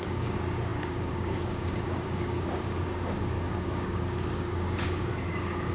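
Steady low mechanical hum of room ventilation in a small tiled bathroom, with a few faint clicks.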